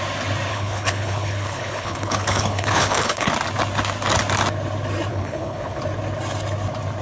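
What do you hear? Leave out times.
Steady low mechanical hum of a kitchen appliance.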